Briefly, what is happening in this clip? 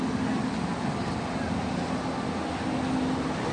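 Electric train running at the platform, a steady rumble with a low hum from the locomotive.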